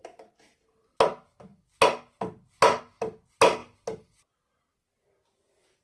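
Hammer blows on the end of a long steel drift bar driving a part out of an old cast-iron dividing head: a few light taps, then about eight sharp strikes at about two a second, alternating harder and softer, stopping about four seconds in.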